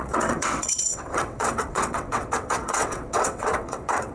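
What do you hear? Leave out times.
Ratcheting wrench clicking as a cabinet-joining bolt is undone, with scattered metal clinks from the tool and bolt.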